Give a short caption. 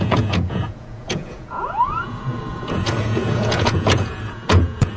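VCR loading and playing a VHS cassette: a run of mechanical clicks and clunks as the tape is taken in.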